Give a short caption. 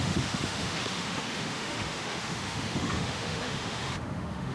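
A narrowboat's engine running with a steady low hum as the boat passes on the river, under an even hiss of wind and water.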